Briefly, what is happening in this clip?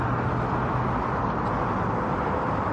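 Steady hum of city traffic.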